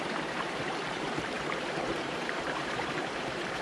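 A small woodland stream running over rocks: a steady rush of water.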